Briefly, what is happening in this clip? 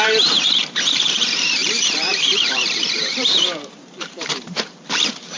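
Scale RC rock crawler's electric drive motor and geartrain whining in repeated on-off bursts as it is driven up a rocky climb, the pitch sweeping up with each burst of throttle. Indistinct voices are mixed in.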